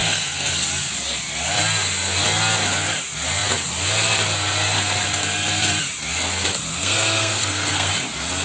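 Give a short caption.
Echo RM435 40cc two-stroke brush cutter running at high speed, its trimmer head cutting through thick goosegrass. The engine note sags and recovers over and over.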